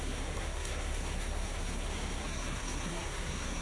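Steady rain falling on a city street: an even hiss of rainfall over a low, constant rumble of traffic.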